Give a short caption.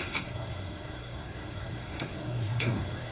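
Metal spoon clinking against a glass bowl and saucer.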